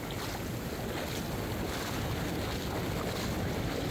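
Shallow surf washing in over the sand, a steady rush that slowly grows louder, with wind buffeting the microphone.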